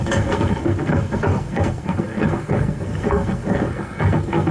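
Irregular small clicks, scrapes and rustles of a hand-held screwdriver and hands working out the mounting screws of a microwave oven's magnetron, metal on metal inside the oven's chassis.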